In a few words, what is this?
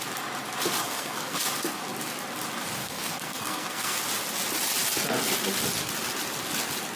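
gift bag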